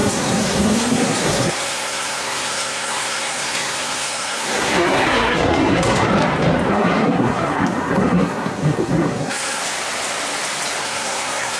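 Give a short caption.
Thunderstorm: heavy rain with rumbling thunder from nearby lightning. The sound jumps abruptly in level several times.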